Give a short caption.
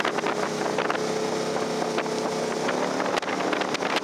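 1992 Four Winns 221 Liberator speedboat underway.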